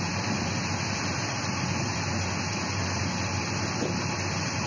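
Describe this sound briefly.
Steady running noise of a moving train, heard from inside the carriage by the window: an even, continuous rumble and rush with no breaks.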